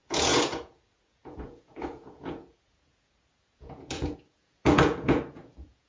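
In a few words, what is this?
throttle handle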